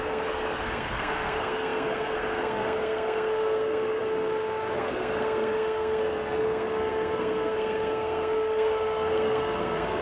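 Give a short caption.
Truck-mounted concrete boom pump running at a steady speed.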